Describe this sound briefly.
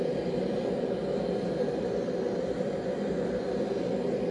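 A forge running with a steady, unchanging rushing noise, heavy in the low-middle range, while a knife blade is heated to non-magnetic ahead of an oil quench.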